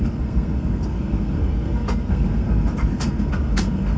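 Cabin noise of a Boeing 737 on the ground after landing: a steady low rumble, with a few sharp clicks in the second half.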